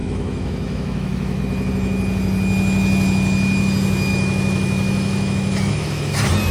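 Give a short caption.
Car engine fed by a freshly rebuilt Edelbrock 650 carburetor starting on a test start.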